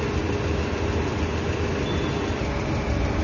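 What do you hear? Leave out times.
Kia Rio's gasoline engine idling steadily with the hood open, a car being checked for engine vibration and low power.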